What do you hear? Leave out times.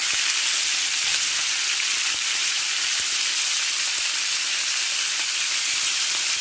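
Raw chicken breast strips frying in hot vegetable oil in a non-stick pan: a steady sizzle.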